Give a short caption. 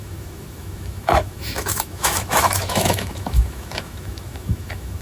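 Handling and opening a cardboard perfume box.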